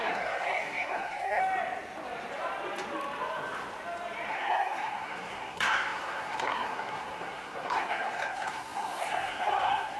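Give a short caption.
Voices calling out around a baseball field throughout, broken by sharp pops of pitched balls smacking into the catcher's mitt.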